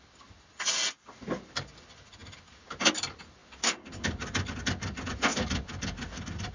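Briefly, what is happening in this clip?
Workshop handling noise: irregular clicks, knocks and rubbing of metal parts and tools being worked by hand.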